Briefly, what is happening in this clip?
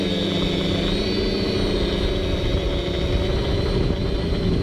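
DJI Flamewheel F450 quadcopter's electric motors and propellers whirring loudly and steadily, with a high whine over a lower buzz. The pitch shifts up and down a couple of times as the throttle changes in flight.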